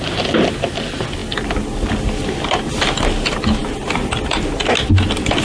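Typing on a computer keyboard: irregular, scattered keystrokes that come quicker near the end, with one heavier knock about five seconds in.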